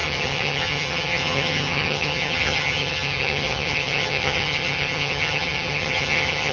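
Steady background hiss with a faint voice in it, cutting off suddenly near the end.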